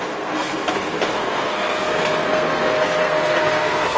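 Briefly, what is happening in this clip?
Model train running on the track with steady rattling and clicking of its wheels.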